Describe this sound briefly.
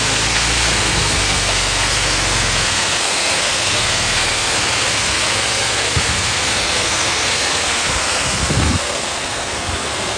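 Muddy flash-flood water pouring down a rocky slope as a waterfall: a loud, steady rush of falling water.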